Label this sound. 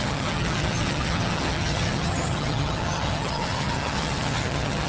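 surf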